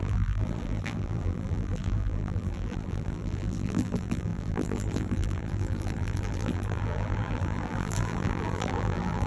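A steady low rumble of street traffic, with scattered sharp clicks and knocks of luggage being handled and wheeled through a doorway, the loudest about four to five seconds in and again near the end.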